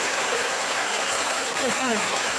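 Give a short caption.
Shallow stream running over stones, a steady rushing of water.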